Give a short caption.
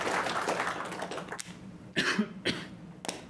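Audience applauding.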